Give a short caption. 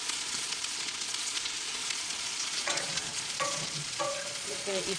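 Food sizzling in a frying pan while it is stirred, a utensil clicking and scraping against the pan.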